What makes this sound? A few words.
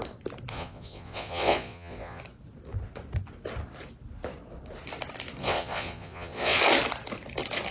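foil wrapper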